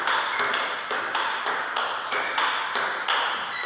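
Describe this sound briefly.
Table tennis ball clicking back and forth off the paddles and table in a fast rally, each hit ringing in the hall.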